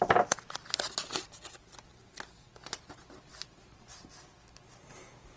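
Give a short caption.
Masking tape being torn off and pressed down by hand.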